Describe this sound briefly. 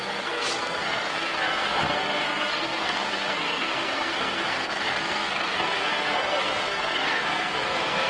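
Truck engine running.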